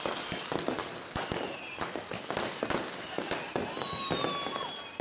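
New Year's Eve fireworks and firecrackers going off all around in rapid, irregular, overlapping bangs and crackles. Through the second half a long high whistle slowly falls in pitch.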